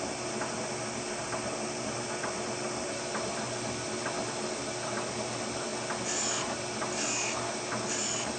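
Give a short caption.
Oliver Model 600 drill grinder running an automatic infeed grinding cycle.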